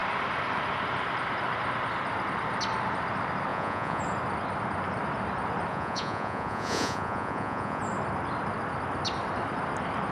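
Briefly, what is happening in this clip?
Porsche 911 (997) with a Borla aftermarket exhaust driving away.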